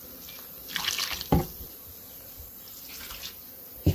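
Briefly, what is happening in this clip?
Hands working flour and water into dough in an enamel tray: faint wet squelching and rustling, with water added from a jug.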